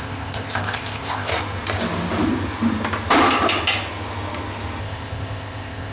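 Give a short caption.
A metal ladle clinking and knocking against a frying pan and scraping in a plastic tub.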